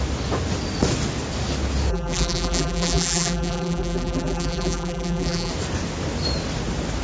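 Toy poodle mouthing and nuzzling a plush toy: a couple of sharp clicks, then a short snuffling rustle about three seconds in, over a steady hiss.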